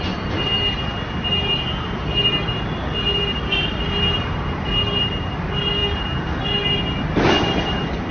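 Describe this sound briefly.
Low, steady rumble of a WAP-7 electric locomotive and its passenger coaches rolling slowly into a station.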